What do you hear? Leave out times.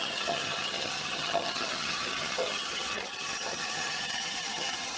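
Steam hissing steadily from BR Standard Class 5 steam locomotive 73156.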